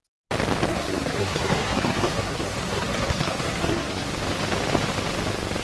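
Steady hiss with a faint low hum from an old analog recording, cutting out to complete silence for about half a second just after the start, then resuming.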